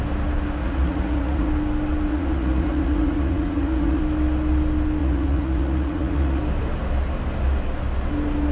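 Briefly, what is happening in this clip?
Yurikamome rubber-tyred automated guideway train running on its elevated track, heard from inside the car.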